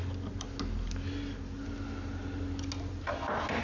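A few light clicks and taps of metal parts being handled on a bench-mounted wire stripper and its blade holder, over a steady low hum.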